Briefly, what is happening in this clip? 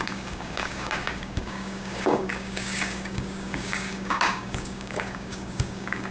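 Food-preparation handling sounds: scattered light taps and clicks of utensils and ingredients being worked, irregularly spaced, over a steady low hum.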